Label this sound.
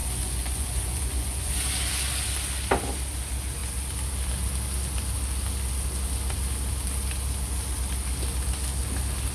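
frying food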